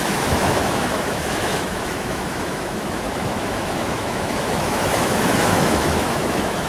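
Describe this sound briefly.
Ocean waves surging and washing back, with wind.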